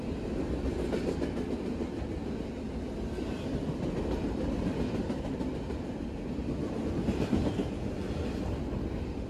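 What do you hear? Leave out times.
Double-stack container well cars of a freight train rolling past: a steady rumble of steel wheels on rail with a rhythmic clickety-clack.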